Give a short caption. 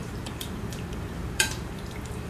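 Metal spoon stirring a thick, moist zucchini and stuffing mixture in a glass pot, the spoon clinking against the glass several times at uneven intervals.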